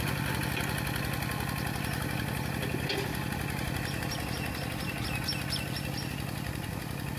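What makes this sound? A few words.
walking tractor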